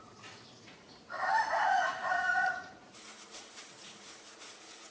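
A rooster crowing once, starting about a second in and lasting about a second and a half, the loudest sound here.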